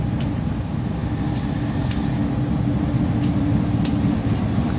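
Diesel-electric CC201 locomotive idling at a standstill: a steady low rumble with an even hum, and short sharp ticks about every half second over it.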